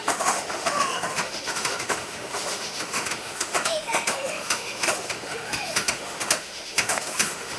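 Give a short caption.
Children's voices calling out and laughing on a bumper-car ride, with frequent sharp clicks and knocks throughout.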